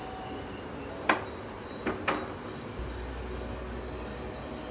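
Whole spices (bay leaf, star anise, cinnamon, cloves, fennel seeds) frying in hot oil in a pressure cooker: a steady low sizzle with a light crackle, three sharp pops, one under one and a half seconds in and two close together about a second later.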